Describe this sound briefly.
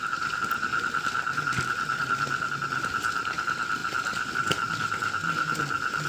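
A steady, rapidly pulsing high trill, typical of crickets calling at night, runs unbroken throughout.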